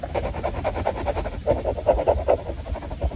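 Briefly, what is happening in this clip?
Ballpoint pen crosshatching on paper.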